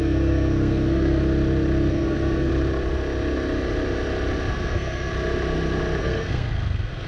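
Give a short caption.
Motorcycle engine running while riding along.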